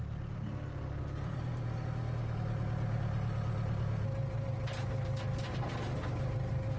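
Backhoe loader's diesel engine running, heard from the operator's seat, with a steady whine coming in about halfway. From about four and a half seconds in, dirt and rock crunch and rattle as the raised front bucket dumps its load.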